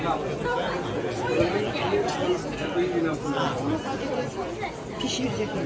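Indistinct, overlapping voices talking: background chatter with no clear words.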